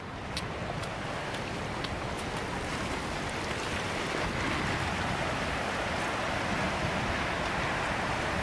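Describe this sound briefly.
Tsunami floodwater rushing through a town.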